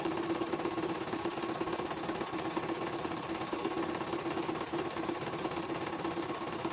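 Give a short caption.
CNY E900 computerized embroidery machine stitching a test design: the needle mechanism runs steadily while the hoop carriage steps the fabric about.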